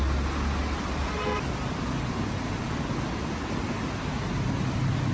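Steady street traffic noise with a low rumble, and a short vehicle horn toot about a second in.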